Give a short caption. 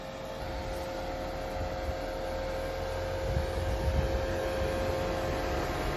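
2024 INEOS Grenadier Fieldmaster crawling slowly down a rough dirt slope and passing close by. Its engine runs at low speed with a steady whine, getting louder as it nears, with a low rumble from the tyres over dirt and rock.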